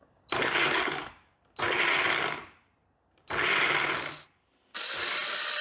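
Countertop blender grinding sliced carrots in sunflower oil, pulsed in three short bursts of about a second each and then run steadily for nearly two seconds.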